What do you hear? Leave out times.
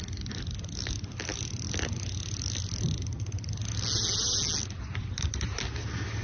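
Spinning reel cranked in spells while reeling in a hooked trout, its gears whirring with scattered sharp clicks.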